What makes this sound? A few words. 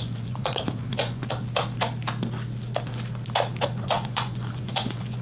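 slime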